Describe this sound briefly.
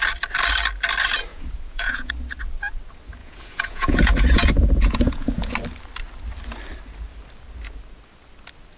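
Handling of hunting gear: a string of sharp metallic clicks and clinks.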